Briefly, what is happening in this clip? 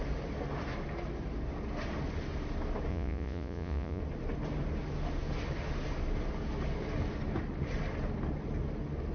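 Jeep Wrangler driving slowly over a rough, wet tunnel floor: a steady engine hum and tyre noise, with air noise on the outside-mounted microphone and a few short knocks and splashes.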